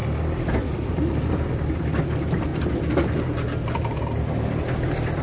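Kato crawler excavator's diesel engine running steadily, with a few light knocks over it.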